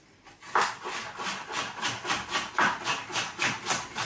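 Kitchen knife slicing a red pepper into thin strips on a wooden cutting board: quick, even strokes about four a second, starting about half a second in.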